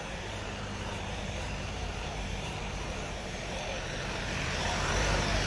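Street traffic: a vehicle engine humming steadily, growing louder over the last couple of seconds.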